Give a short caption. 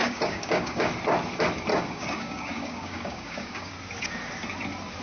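Hand spinning the compressor shaft of a homemade jet engine.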